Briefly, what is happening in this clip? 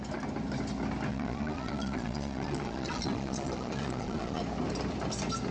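Heavy machinery running: a steady mechanical drone with a low hum and frequent small clicks and rattles.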